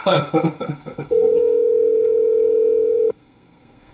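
A man laughs, then a telephone ringback tone sounds once: a steady two-second ring heard over the call while the line rings at the other end, stopping abruptly about three seconds in.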